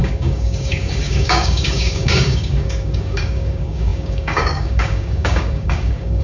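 Dishes and spoons clinking and knocking on a dining table during a meal: a string of short, irregular clinks, the loudest about two and a half seconds in.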